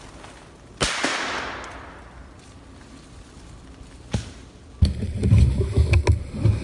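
A single .22 LR rifle shot from a Savage Arms 64, sharp and loud about a second in, echoing through the woods for about a second as it fades. A lighter knock follows a few seconds later, then dense close handling noise, knocking and rubbing, near the end.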